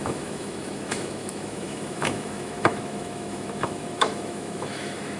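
Irregular light clicks and knocks, about ten spread over several seconds, as a transmission pressure control solenoid is worked by hand and slid out of its bore in a metal valve body.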